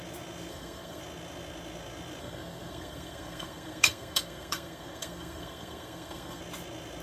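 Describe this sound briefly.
A steady machine hum in a small room.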